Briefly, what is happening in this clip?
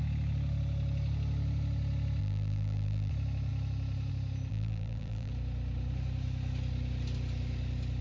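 Diesel engine of a Komatsu compact wheel loader running at working revs.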